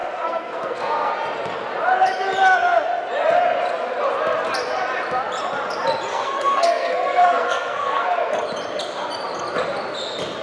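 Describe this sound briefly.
Basketball game play in a gym: a basketball bouncing on the court, with short sharp knocks scattered throughout, under steady voices of players and spectators echoing in the large hall.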